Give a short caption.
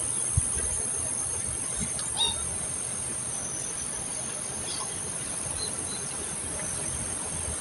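Steady high-pitched insect drone with scattered short bird chirps.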